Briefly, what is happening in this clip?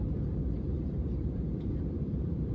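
Cabin noise of an Airbus A320-216 in flight shortly after takeoff: a steady low rumble from its CFM56 engines and the airflow, heard inside the cabin.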